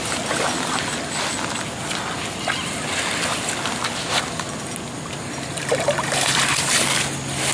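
Largemouth bass splashing at the water's surface as it is reeled in on a spinning rod. Near the end come a few sharp clicks and rustles as the fish is swung out of the water onto the grass.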